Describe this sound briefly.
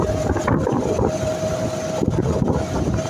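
Engine of a moving road vehicle running steadily, with a held tone through it, and wind rushing over the microphone.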